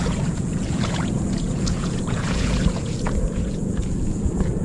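Plastic sit-on-top kayak grounding on a sandy beach and a person stepping out onto the wet sand: a few light knocks and scrapes between about two and three and a half seconds in, over a steady low rumble.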